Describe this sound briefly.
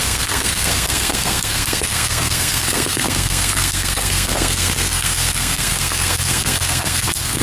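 Light rain falling on a surface: a steady hiss dotted with many small scattered drop ticks, over a faint low rumble.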